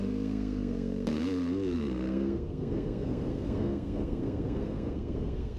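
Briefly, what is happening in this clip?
2015 Yamaha YZ250F 250 cc four-stroke single-cylinder motocross engine, through a full FMF titanium exhaust, revving up and dropping back again and again as it accelerates and shifts. It is heard from the rider's helmet camera.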